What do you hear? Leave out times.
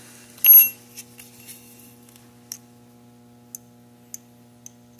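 Small steel AR-15 bolt parts and a gauge handled by hand.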